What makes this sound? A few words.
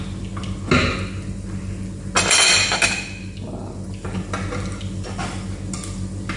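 kitchen utensils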